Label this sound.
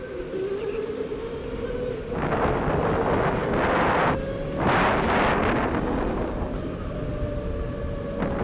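go-kart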